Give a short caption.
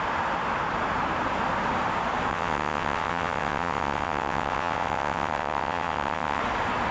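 Twin-engine jet airliner taking off, its engines at takeoff thrust giving a loud, steady rushing noise as it climbs away.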